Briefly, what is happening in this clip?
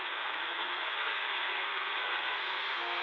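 Shortwave radio static from a C.Crane Skywave portable tuned to 5800 kHz in AM: a steady, loud hiss cut off above about 4 kHz, with faint tones under it that step in pitch now and then, the weak program audio of the station.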